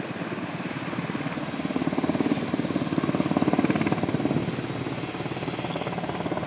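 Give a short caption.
Sikorsky UH-60 Black Hawk helicopter approaching in flight, its rotor beating steadily over the turbine noise.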